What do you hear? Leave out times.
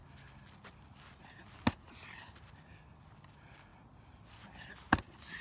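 Strikes landing on a pair of handheld Everlast kick pads.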